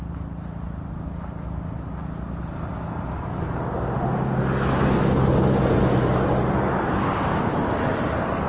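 Road vehicle passing: a low engine hum with tyre noise that swells over a few seconds, peaks about four and a half to five and a half seconds in, then fades slowly.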